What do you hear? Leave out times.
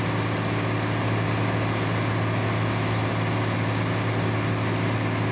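Heavy diesel site machinery, a piling rig's hydraulic power pack and crawler crane, running steadily at a constant speed with a deep drone.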